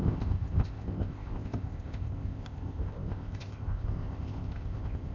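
Graham-Paige 612's six-cylinder engine and tyres running along a gravel road in a steady low rumble, with a few sharp clicks.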